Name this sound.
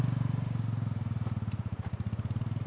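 motorcycle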